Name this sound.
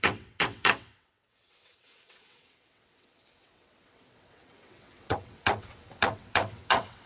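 hammer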